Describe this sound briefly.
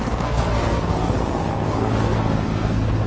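Helicopter running, a rapid beat of rotor blades over a steady engine hum.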